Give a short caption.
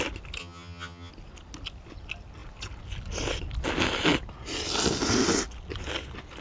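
People eating noodles and fresh kimchi: small chewing and crunching sounds.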